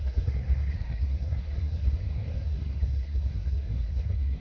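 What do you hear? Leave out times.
Steady low outdoor rumble.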